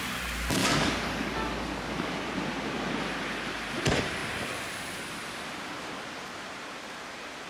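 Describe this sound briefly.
Aerial firework shells bursting.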